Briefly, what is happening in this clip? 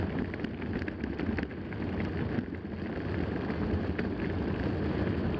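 Mountain bike rolling on a gravel dirt road, heard from a handlebar-mounted camera: a steady low rumble of tyres on loose gravel mixed with wind buffeting the microphone.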